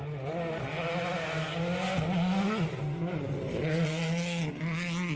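A World Rally Car's 1.6-litre turbocharged four-cylinder engine at full throttle as the car passes at speed, its pitch dropping briefly at quick gear changes and climbing again, loudest in the middle.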